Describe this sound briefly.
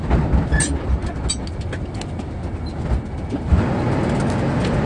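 Workshop noise: scattered light metal clicks of tools and parts.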